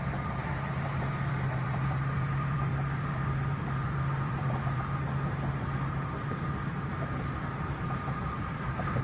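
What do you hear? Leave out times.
Steady road noise of a car cruising at highway speed, heard from inside the cabin: tyre and wind noise with a steady low hum.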